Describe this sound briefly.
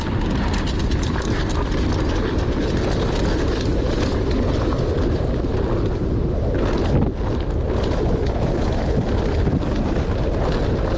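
Mountain bike riding fast down a dirt forest singletrack: a steady, loud rolling rumble of tyres on dirt, crossed by many small knocks and rattles from the bike over bumps.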